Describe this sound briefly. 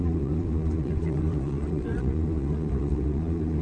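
Steady low rumble of an airliner's jet engines at low taxi power, heard inside the passenger cabin.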